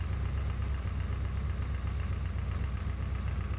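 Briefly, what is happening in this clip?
A C4 Corvette's V8 engine idling steadily while its freshly filled cooling system is bled of air at the bleed valve.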